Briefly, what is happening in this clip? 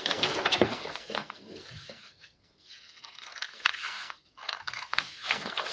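Scissors cutting along a drawn outline in a sheet of pattern paper.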